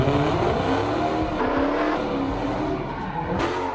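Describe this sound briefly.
Supercharged V8 of a Dodge Charger Hellcat revving up and down hard as the car drifts, with its rear tires squealing through the slides. Engine and tire pitch keep rising and falling as the car swings through the turns.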